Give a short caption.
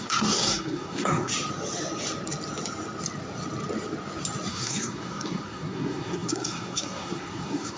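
Steel suturing instruments, a needle holder and forceps, clicking and clinking as they are handled while stitching a cut. A few sharp clicks stand out.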